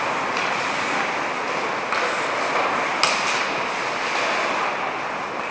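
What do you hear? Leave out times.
Ice rink noise: a steady hiss of skates on the ice.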